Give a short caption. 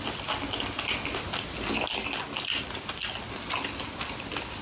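Close-miked chewing and biting of crispy fried chicken popcorn.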